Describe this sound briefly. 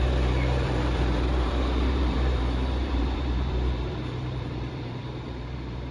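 HŽ 7123-series RegioSwinger diesel multiple unit pulling out and accelerating away, its diesel engines running with a deep drone that steps in pitch as it gathers speed.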